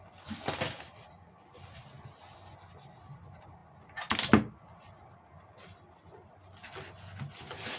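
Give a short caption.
Handling noises of a craft piece: hands rubbing and pressing sisal rope onto a jug covered in wooden popsicle sticks.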